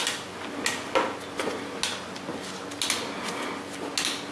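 Footsteps walking away across a hard floor: separate sharp taps, irregular, about one every half second to a second. A faint steady hum comes in under them about one and a half seconds in.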